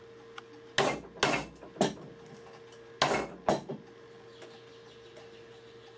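Wood chisel being struck to chop a mortise into a solid wood stool seat: six sharp knocks in two groups of three, the second group about a second after the first.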